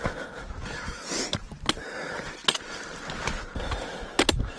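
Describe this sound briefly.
A hiker's footsteps and breathing on a steep, rocky mountain trail, with irregular sharp clicks and knocks throughout.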